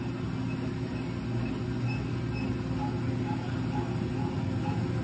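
Engine running steadily at constant speed, a low even drone, with faint short high peeps now and then.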